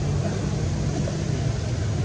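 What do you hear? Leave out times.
A motor vehicle engine running steadily, a low, even drone.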